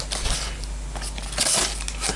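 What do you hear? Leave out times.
Cardboard box flaps being pulled open and plastic packing crinkling as hands dig into the parcel.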